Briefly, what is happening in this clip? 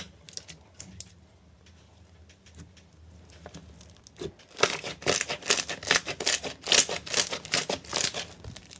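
Hands squeezing and kneading slime, with sharp pops and crackling clicks as trapped air bursts.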